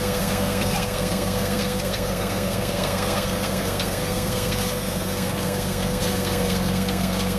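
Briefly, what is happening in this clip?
Tractor engine running steadily while driving, heard from inside the cab: a constant low hum with a steady higher whine on top.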